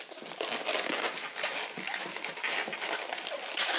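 White 260 latex modelling balloon squeaking and rubbing against itself and the fingers as it is twisted into bubbles: a run of irregular short squeaks and crackles, with one sharper squeak near the end.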